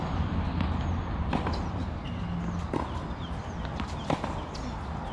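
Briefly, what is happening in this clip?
Tennis rally on a hard court.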